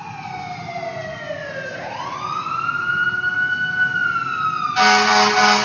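Fire engine siren wailing: the pitch falls, climbs quickly about two seconds in, holds, then starts to fall again, over a low engine rumble. A loud horn blast comes near the end.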